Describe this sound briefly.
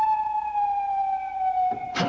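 Police car siren: a long wail slowly falling in pitch.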